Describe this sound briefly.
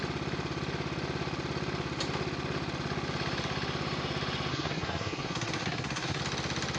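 Craftsman garden tractor's engine running steadily while its homemade front-end loader digs dirt.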